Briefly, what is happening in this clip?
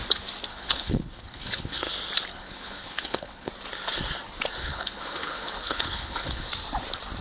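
Footsteps crunching in snow at a walking pace, with rustling from a handheld phone.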